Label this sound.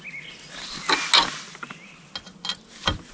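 drill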